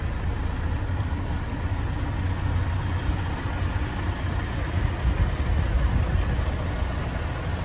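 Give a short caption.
Detroit DD15 six-cylinder diesel engine of a Freightliner SD122 dump truck idling steadily.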